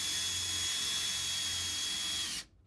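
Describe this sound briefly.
Cordless drill spinning a Forstner bit into a wooden decoy head to bore an eye socket about a quarter inch deep.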